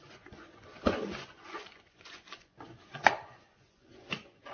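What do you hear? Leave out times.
Cardboard product box being opened and plastic-bagged parts handled: packaging rustling and crinkling, with scattered sharp taps and knocks.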